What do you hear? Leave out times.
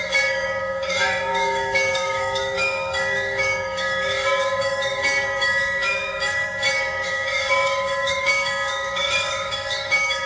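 Church bells of a Russian Orthodox church being rung together: quick strikes on the small bells over the ringing tones of larger bells.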